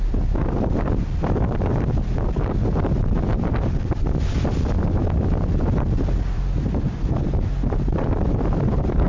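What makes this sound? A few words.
wind and waves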